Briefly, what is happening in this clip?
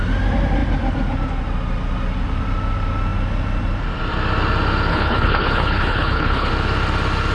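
1998 New Flyer C40LF transit bus's compressed-natural-gas engine idling steadily.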